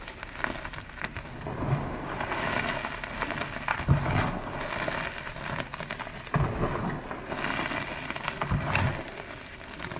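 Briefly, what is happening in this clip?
Green pasted gym chalk blocks being crushed: a dense run of dry crunching and crackling.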